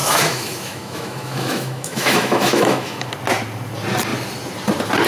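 Handling noises: rustling and light knocks as a corrugated plastic hose is put down, then as a cardboard box is handled, with one sharp click a little before three and a half seconds in. The rustling grows louder near the end as the box is opened.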